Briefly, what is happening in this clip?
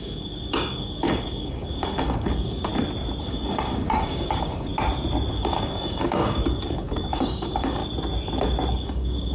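Hand screwdriver working a screw into the plastic housing of a ceiling-mounted garage door opener.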